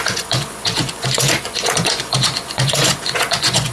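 Typing on a computer keyboard: an uneven run of key clicks, several a second.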